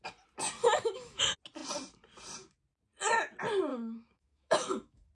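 A girl making a series of about five short cough and throat-clearing noises, acted out as sounds of winter; one voiced noise about three and a half seconds in falls in pitch.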